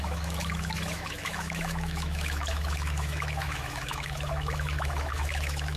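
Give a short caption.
Trickling, bubbling water over a steady low hum that shifts slowly in pitch.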